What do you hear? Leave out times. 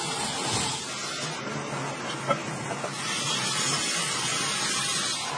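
Aerosol spray can hissing in bursts as a coating is sprayed into a sand casting mould, over a steady background hiss.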